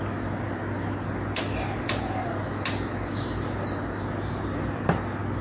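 Four sharp, separate clicks of knobs or switches being worked on bench test equipment (oscilloscope and signal generator), over a faint steady low hum.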